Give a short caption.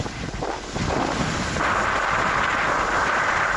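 Rough sea surging and waves breaking against a concrete sea wall, with wind rushing over the microphone.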